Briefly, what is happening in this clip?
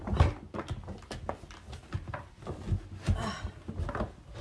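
Cloth rubbing and wiping the inside of a white plastic storage cabinet.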